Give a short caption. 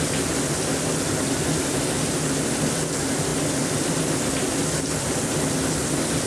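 Steady rushing, hissing water in a tub holding live crayfish, aerated by an aquarium air pump.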